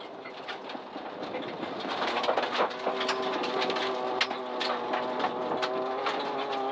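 Rally-prepared 2004 Mitsubishi Lancer's engine heard from inside the cabin, pulling hard with its pitch climbing steadily from about two and a half seconds in. Loose gravel crunches under the tyres and pings against the underbody throughout.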